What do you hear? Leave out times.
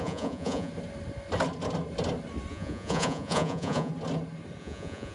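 Skid steer loader engine running while the raised bucket is shaken to dump compost into a pickup bed, with repeated bursts of rattling and clanking from the bucket and the falling load.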